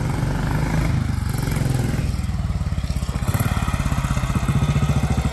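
1943 BSA WM20's 496 cc single-cylinder side-valve engine running as the motorcycle rides up and pulls in close, its exhaust beats steady and growing louder.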